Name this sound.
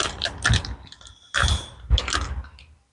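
plastic bag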